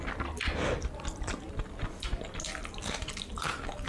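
Close-miked chewing of a mouthful of rice and egg curry, with wet mouth sounds and a few sharp smacking clicks, the loudest about half a second in and twice near the end.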